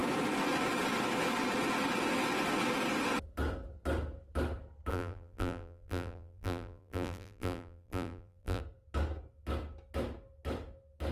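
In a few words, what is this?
blowtorch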